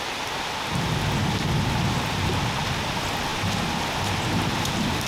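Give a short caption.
Steady rain falling, with three long rolls of low thunder rumbling through it.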